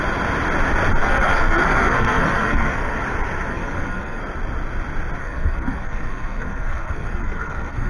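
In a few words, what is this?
weir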